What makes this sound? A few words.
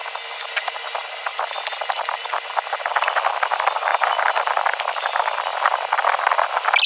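plastic gloves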